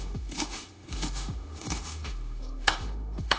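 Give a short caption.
Kitchen knife chopping an onion on a plastic chopping board.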